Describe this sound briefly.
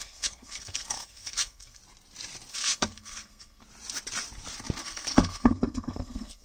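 Scuffs and knocks of an off-road wheel (mud-terrain tyre on an alloy rim) being pulled off the hub, carried and set down on concrete.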